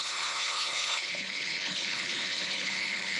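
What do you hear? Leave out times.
Die grinder cutting through a sway bar end link's bolt, whose ball stud spins in its socket so the nut cannot be undone. A continuous grinding noise whose pitch shifts now and then.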